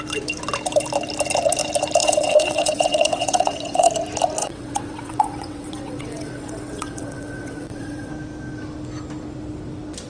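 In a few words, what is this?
pouring water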